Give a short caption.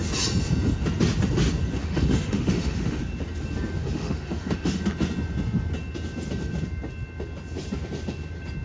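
Amtrak Superliner bilevel passenger train rolling past, its wheels rumbling on the rails and fading as the last car goes by and the train pulls away.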